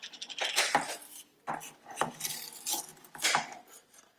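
Metal tablespoon scooping baking powder, scraping and clinking against the inside of the tin and against a steel bowl in a series of irregular short scrapes and taps.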